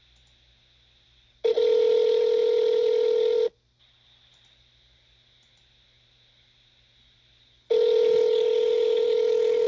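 Telephone ringback tone heard over a recorded phone line: two steady rings, each about two seconds long and some four seconds apart, the sign that the called number is ringing and not yet answered.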